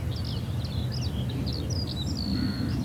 Sheep field, Rushall farm, Bradfield, UK - sheep field recording
...a continuation of the earlier recording made in this beautiful, peaceful field of sheep and birds.
1 May, 08:51